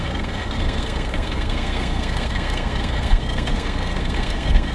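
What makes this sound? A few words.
bus engine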